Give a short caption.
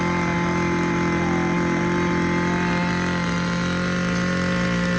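Shindaiwa S231 brush cutter's 23cc two-stroke engine held at high revs with a steady high-pitched note.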